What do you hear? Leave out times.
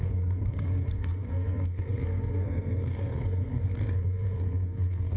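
Steady, loud low rumble from a moving bicycle's seat-post-mounted GoPro Hero 2: wind buffeting the camera and road vibration coming up through the bike frame, with no distinct events.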